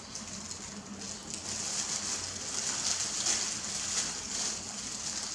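Rustling and crackling of thin plastic food-prep gloves handling a rice paper wrapper, over a steady high hiss.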